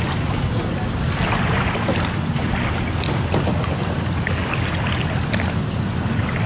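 Harbor police patrol boat's engine idling at the dock as a steady low rumble, with a few light knocks and ticks from kayaks and paddles being handled on the dock.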